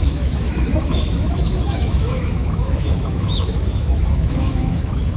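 Small birds chirping: short, high chirps that rise and fall, scattered through, over a steady low rumble of background noise.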